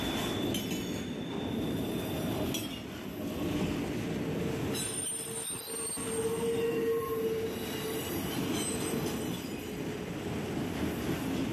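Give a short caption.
Autorack cars of a CSX freight train rolling past: a steady rumble of steel wheels on the rails.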